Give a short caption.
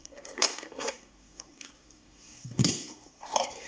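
Handling noise from a drone battery and its plastic charging box: a string of irregular clicks, knocks and scrapes as they are picked up and moved about.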